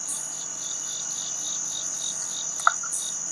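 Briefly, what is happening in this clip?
Night insect chorus.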